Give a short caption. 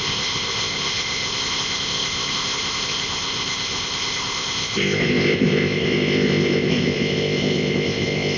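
Fighter jet engines running on the ground.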